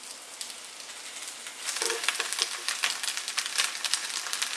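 Fish wrapped in banana leaf and foil sizzling and crackling on a hot cast-iron griddle. The crackling grows louder about two seconds in, and there is one sharp tap near the end.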